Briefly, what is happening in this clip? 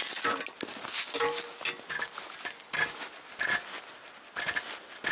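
Irregular sharp clicks, crunches and light metallic clinks, the sound of gear such as an ice auger being handled and stowed.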